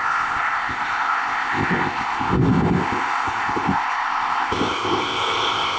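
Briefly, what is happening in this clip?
Kubota M6040SU tractor's diesel engine running steadily under load as it pulls a rotary tiller through dry soil.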